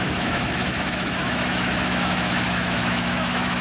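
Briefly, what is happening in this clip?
Antique Ford tractor engine running hard under load as it pulls a weight-transfer sled.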